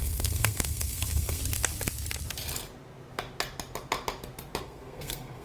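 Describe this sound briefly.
Rack of lamb grilling over a wood fire: a steady sizzling hiss with frequent sharp crackles over a low rumble.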